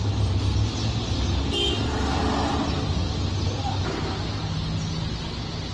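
Background road traffic: a steady low rumble, with a brief horn toot about two seconds in.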